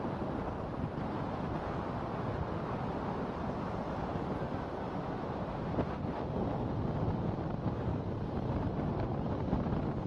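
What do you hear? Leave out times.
Wind rushing over a helmet-mounted camera's microphone while riding an Aprilia RS4 125 motorcycle at speed, with the bike's running and road noise mixed in underneath.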